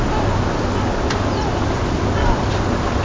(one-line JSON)
{"title": "from/behind window, Novigrad, Croatia - summer morning", "date": "2013-07-18 06:31:00", "description": "seagulls, shy waves, car traffic from afar ... morning sounds at the sea side", "latitude": "45.32", "longitude": "13.56", "timezone": "Europe/Zagreb"}